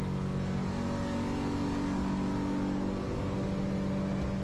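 Yamaha outboard engine running hard at cruising-to-top speed, heard from inside the boat's cabin, its pitch creeping up as the boat accelerates from about 36 to 43 mph.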